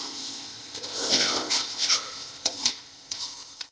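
A spoon stirring and scraping chicken keema and potatoes around a metal pot, with the oil sizzling under it. The stirring fades and breaks off suddenly just before the end.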